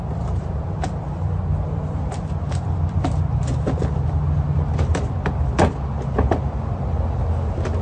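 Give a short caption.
Rigid ABS plastic mold being shaken and worked off a cured concrete bed block.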